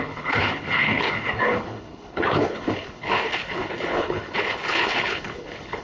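Clear plastic packaging bag crinkling and rustling as it is handled, after a few sharp clicks and knocks of objects being picked up from a cardboard box. The crinkling fades out about five and a half seconds in.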